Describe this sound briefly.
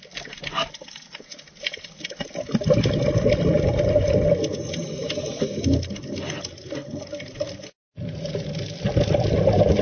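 Scuba diver's breathing through a regulator, heard underwater.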